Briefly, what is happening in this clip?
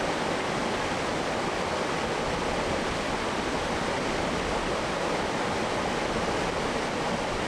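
Mountain valley stream running, a steady, even rush of water with no breaks.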